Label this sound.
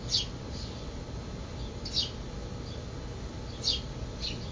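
northern cardinal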